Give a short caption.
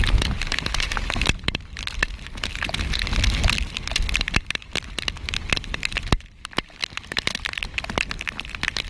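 Rain pattering and crackling as dense sharp ticks on a wearable camera's housing.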